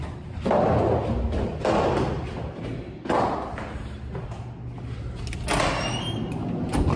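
Footsteps going down an echoing block-walled stairwell, with a few heavy thuds that ring on in the space. About five seconds in, a sharp metallic clack with a brief ringing, as a stairwell door's latch releases.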